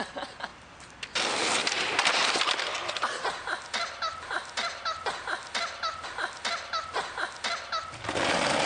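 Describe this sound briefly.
Skateboard wheels rolling on concrete and boards clattering as skaters fall.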